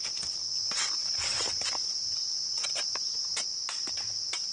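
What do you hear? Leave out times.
Machete blade chopping and slicing into bamboo shoots.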